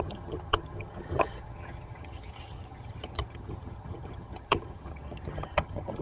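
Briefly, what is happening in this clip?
Metal ribbed laminating roller worked back and forth over resin-wet fiberglass cloth, faint and irregular, with small clicks and wet crackling squelches. A low steady rumble lies underneath.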